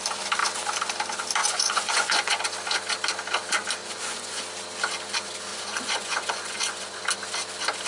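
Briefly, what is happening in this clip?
A hand tap turned in a tap wrench, cutting threads in an aluminium oil pan, giving irregular clicks and ticks as bits of steel left in the threads from a broken bolt break out.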